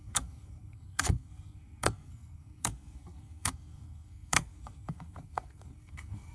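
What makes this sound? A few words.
slime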